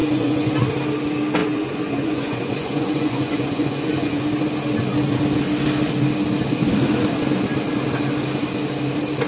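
Metal lathe running with a large workpiece turning in the chuck: a steady hum with a held low tone from the drive, and a couple of faint high ticks in the second half.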